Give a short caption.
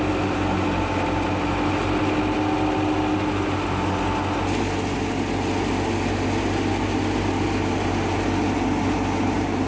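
Belarus 510 tractor's diesel engine running steadily under load, belt-driving a wheat thresher whose drum and pulleys whir along with it.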